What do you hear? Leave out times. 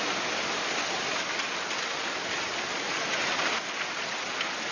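Heavy thunderstorm rain pouring steadily.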